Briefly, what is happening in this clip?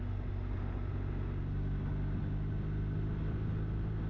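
An engine running steadily at a constant, fairly loud level, its pitch shifting slightly several times.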